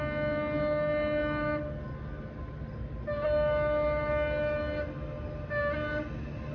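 Henschel AA22T diesel locomotive's horn sounding from the approaching train: a long blast ending about one and a half seconds in, another long blast, then a short toot, over a low steady rumble.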